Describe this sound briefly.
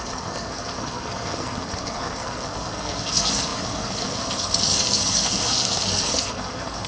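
Pot of egusi soup simmering, a steady low bubbling.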